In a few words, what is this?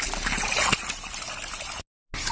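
hose water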